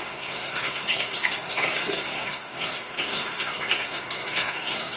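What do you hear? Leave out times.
Potato pieces frying in hot oil in a wok.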